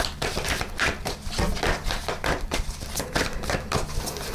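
Tarot cards being handled: a run of light, irregular snaps and flicks of card stock as the deck is worked and cards are drawn.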